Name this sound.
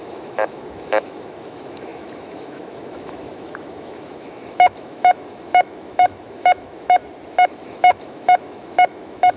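metal detector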